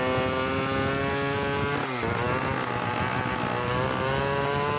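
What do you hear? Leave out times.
Stihl chainsaw running at full throttle while felling a matoa tree.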